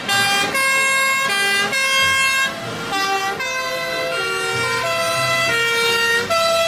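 Fire engines in convoy sounding two-tone sirens, the pitch stepping up and down about every half second, with more than one siren overlapping at different pitches.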